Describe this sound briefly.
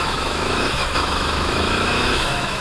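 Honda XR190L's air-cooled single-cylinder engine running at low speed as the dirt bike rolls slowly over a dirt clearing.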